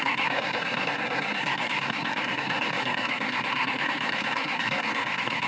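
Spirit box sweeping through radio frequencies, giving out a steady hiss of static through its speaker.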